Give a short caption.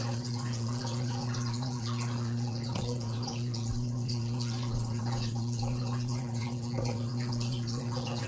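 Rubber letter stamps being pressed onto paper and handled on a tabletop: a few faint, scattered taps.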